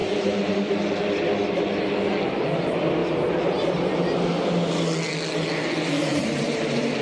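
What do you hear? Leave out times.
Race car engines running past on the circuit's main straight, their pitched notes shifting and overlapping as the cars go by, with grandstand crowd chatter underneath.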